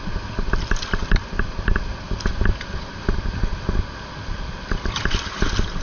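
Irregular clicks and knocks from a landing net holding a large flathead catfish being shifted about on the rocks, over a steady low rumble. A brief rustle comes about five seconds in.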